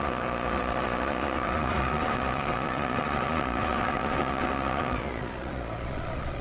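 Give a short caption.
A truck engine sound running steadily.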